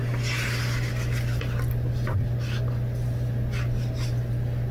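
Paper reader being handled and its pages moved: a soft paper rustle about half a second in, then a few faint light ticks of paper. A steady low hum lies underneath.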